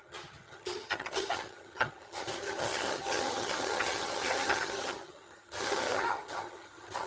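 Splined outer CV joint stub shaft of a new front drive axle being worked into the wheel hub by hand: a few metal knocks, then long stretches of scraping and rubbing as the splines slide into the hub.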